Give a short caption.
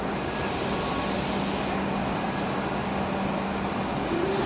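W7-series Shinkansen train squealing high-pitched as it brakes into the platform.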